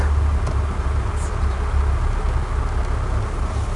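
A steady low hum of room tone with no voice, and a faint brief rustle right at the start.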